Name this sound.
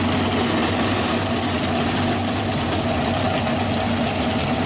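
car engine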